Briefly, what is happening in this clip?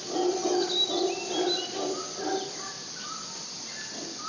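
Rainforest ambience: birds calling in short, repeated phrases over a steady high-pitched whine.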